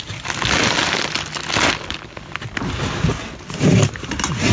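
Rustling, scraping handling noise: a phone camera passed from hand to hand, with shirt fabric brushing across its microphone, in uneven bursts.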